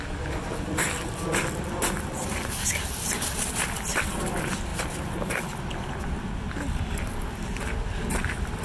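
Footsteps crunching on gravel: an irregular run of short crunches and clicks.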